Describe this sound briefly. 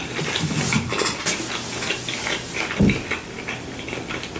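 A person chewing a mouthful of rice close to the microphone: soft, irregular mouth clicks and smacks.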